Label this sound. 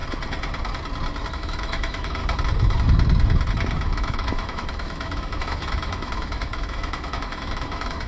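engine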